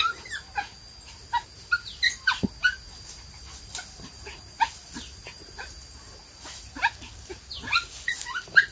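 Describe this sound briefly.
A small dog caught in a trap whimpering and yelping over and over in short, high cries, a sign of its distress.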